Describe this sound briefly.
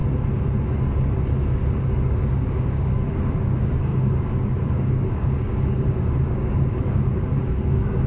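Steady rumble and hum of a diesel passenger train running at speed, heard from inside the carriage.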